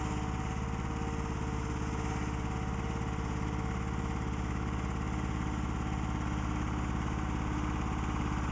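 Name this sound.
lawn tractor engine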